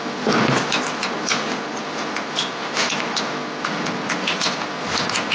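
Close-up eating sounds: chopsticks clicking against the plate and dumplings, with small mouth sounds of chewing, as a run of light irregular clicks. There is one louder knock about half a second in.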